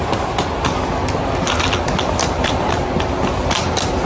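Footsteps on a hard floor, a few sharp clicks a second in an irregular rhythm, the loudest just before the end, over a steady low rumble.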